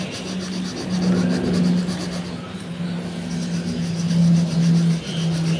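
Colour pencil shading on paper: quick, even back-and-forth scratching strokes. A low held tone sounds underneath throughout.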